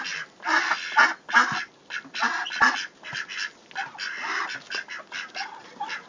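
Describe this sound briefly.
Indian Runner ducks quacking.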